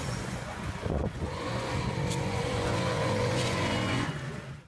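Motorcycle engine running and pulling away, its pitch rising as it accelerates, with a short louder burst about a second in; it cuts off suddenly near the end.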